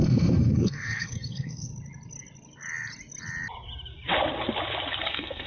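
A crow cawing a few times, each call short and separate, after about a second of loud rough rustling noise at the start. A burst of rustling noise comes in about two-thirds of the way through.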